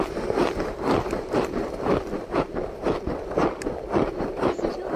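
Close-miked biting and chewing of crushed ice and powdery frost ice: a crisp crunch about twice a second, the loudest about three seconds in and again near the end.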